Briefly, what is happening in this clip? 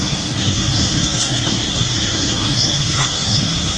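Outdoor forest ambience.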